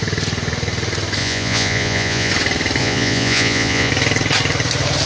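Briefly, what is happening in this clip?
A small engine drones steadily underneath.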